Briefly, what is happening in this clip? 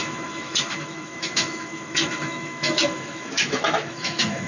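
Mustard oil expeller driven by a 25 hp motor, running steadily.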